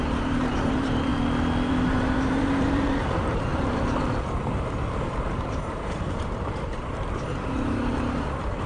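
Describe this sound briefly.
Motorcycle riding along, the Honda CB Shine 125's single-cylinder engine running under heavy wind and road noise.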